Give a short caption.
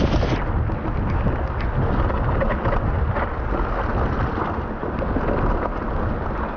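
Mountain bike rolling fast down a rough, rocky dirt track: a steady low rumble of wind buffeting the camera microphone, mixed with tyres crunching over gravel and stones and the bike rattling, with scattered sharp clicks from the bumps.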